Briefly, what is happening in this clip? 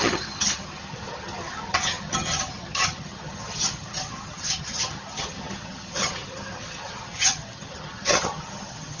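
Steel bricklaying trowel clinking and scraping against bricks, mortar and the mortar bucket in a run of irregular sharp taps.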